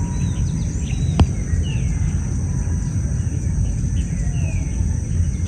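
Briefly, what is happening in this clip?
Birds chirping.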